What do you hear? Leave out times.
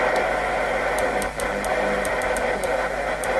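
Thunderpole T2000 CB radio's speaker giving a steady hiss of band noise and static as the channel knob is turned, stepping quickly from channel to channel, with a scattering of faint ticks.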